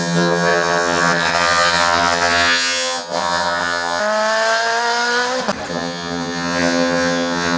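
Rally car engine at full throttle, its pitch climbing steadily as it accelerates. The sound breaks off abruptly twice, and near the end the engine note rises and falls.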